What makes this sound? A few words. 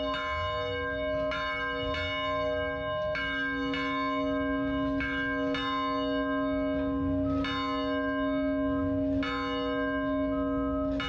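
church bell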